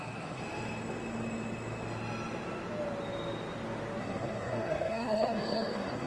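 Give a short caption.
Old stainless-steel New York subway train pulling out of the station.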